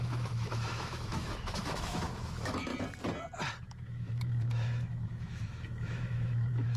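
A boat's motor running steadily, a constant low hum, with wind and splashing water noise over it.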